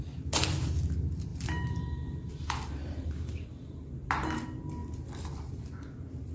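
A stainless steel plate on the floor clinking four times, each a sharp metallic tap with a short ring, as a small child handles peeled garlic cloves in it.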